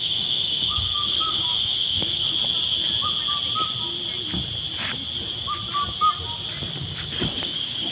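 A steady, high-pitched drone of evening insects such as crickets, with a short call repeated three times a couple of seconds apart.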